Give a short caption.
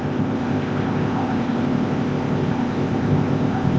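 Steady indoor room noise.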